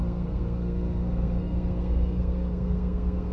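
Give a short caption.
Exhaust note of a 2012 Triumph Bonneville SE's air-cooled parallel twin through a British Customs Predator exhaust, picked up close to the pipe. It runs at a steady cruising speed, the note swelling slightly a few times with small throttle changes.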